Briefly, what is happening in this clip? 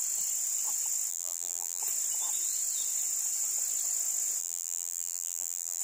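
A steady, high-pitched drone of insects, with faint scattered small knocks and rustles.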